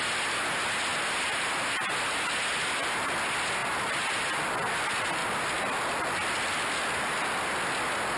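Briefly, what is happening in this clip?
Steady, loud rushing noise of a radio-control jet's engine and air streaming past a microphone mounted on the jet's wing, through the takeoff run and climb.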